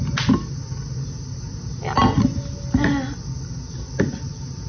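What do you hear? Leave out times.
Plastic-capped spice jars being handled on a kitchen countertop: a few sharp clicks and clacks as jars are picked up, shaken and set down.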